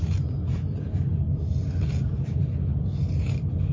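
Fabric scissors cutting through vinyl: a run of short, scratchy cutting strokes at an uneven pace, over a steady low background hum.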